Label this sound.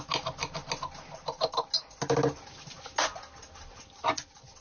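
nut driver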